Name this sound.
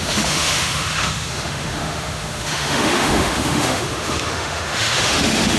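ocean waves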